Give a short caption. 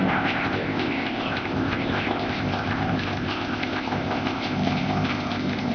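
Spitfire's V12 piston engine running as the fighter flies by, a steady propeller-aircraft drone.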